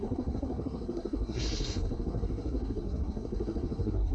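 Daiwa BG 3500 spinning reel cranked steadily against a hooked striped bass, its gears giving a rapid, even whirr. Wind rumbles on the microphone throughout, and a short hiss comes about one and a half seconds in.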